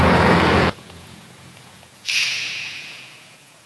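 Chanting voices with a low drum beat stop abruptly about a second in. A little past two seconds a single sharp strike rings out and fades away over about a second and a half.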